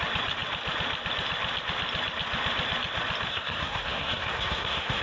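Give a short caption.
Tubewell diesel engine running steadily with an even, rapid beat as it drives the irrigation pump.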